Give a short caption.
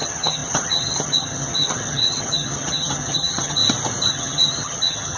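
Night insect chorus: one insect trilling steadily at a high pitch while another pulses in a regular, repeating beat, with faint scattered clicks and crackles underneath.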